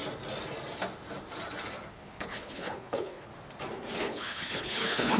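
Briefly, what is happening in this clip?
Scrubbing and scraping a greasy barbecue grill grate: irregular rasping strokes with scattered light clicks as the cleaner-softened grease comes off.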